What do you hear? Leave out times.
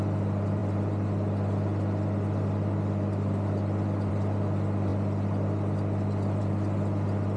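Valtra 8400 tractor's six-cylinder diesel engine running steadily under load, driving a precision-chop forage harvester along a grass swath. It holds a constant, even drone throughout.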